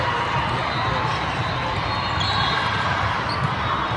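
The steady, echoing din of a busy indoor volleyball hall, with a volleyball being played during a rally and one sharp hit near the end.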